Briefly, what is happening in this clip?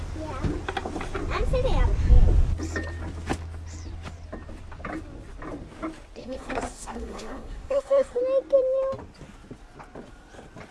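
Electric surface jet pump with a pressure tank, on a test run to see that it works and builds pressure: after some clanking of fittings.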